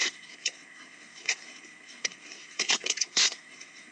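Thin Bible pages being turned by hand: a string of short, faint paper rustles, with a quick cluster of them about three seconds in.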